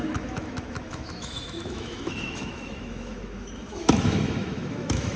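A netball bouncing on a sports-hall court floor: a loud bounce about four seconds in and another about a second later, echoing in the large hall, with smaller knocks earlier and players' faint calls.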